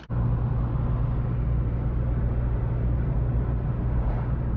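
Steady drone of a car being driven, heard from inside the cabin: low engine hum with road noise, cutting in abruptly just after the start.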